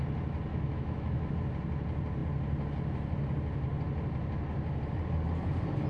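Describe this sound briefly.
Cummins ISL9 inline-six diesel engine of a NABI 40-SFW transit bus, heard on board, running with a steady hum.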